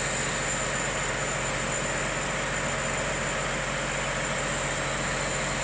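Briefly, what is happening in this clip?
CNC lathe turning a large steel pump-impeller blank: a steady machine hum with a constant high whine from the spindle and cut.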